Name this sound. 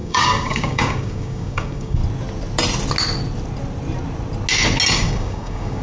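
kitchen utensils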